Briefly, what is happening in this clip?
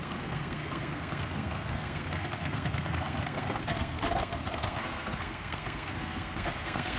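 Lego 9V train running along its track, heard from a camera riding on it: a steady noisy rattle of the wheels and motor on the rails.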